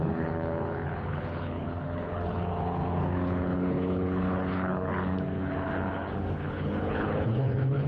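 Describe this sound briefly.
Propeller and piston engine of a DR-107 One Design aerobatic monoplane flying overhead, one steady note whose pitch falls and rises as the aircraft changes speed and power through its manoeuvres.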